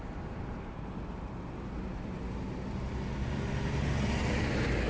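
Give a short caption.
City traffic with a heavy road vehicle passing close.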